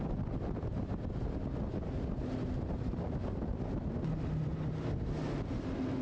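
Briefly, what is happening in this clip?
Strong wind buffeting the microphone over the rush of water, with a motorboat engine running underneath whose pitch shifts up and down.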